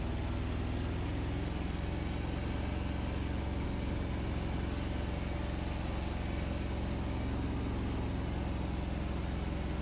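Kubota L175 compact tractor's small diesel engine running steadily while the tractor is driven along at speed.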